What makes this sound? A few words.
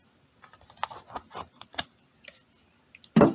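handling noise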